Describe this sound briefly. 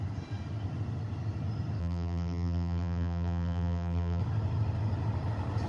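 Diesel locomotive hauling a timber freight train, its engine a steady low drone as it draws slowly past.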